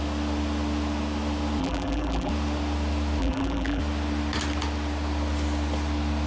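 Steady electrical hum with a quick cluster of three light clicks about four and a half seconds in, and a couple of fainter clicks after.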